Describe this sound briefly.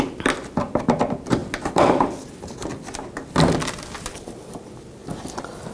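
Plastic push-pin retainers being pried out of a Chevrolet Silverado 1500's plastic inner fender liner with a trim tool.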